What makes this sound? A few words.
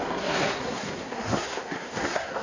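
wading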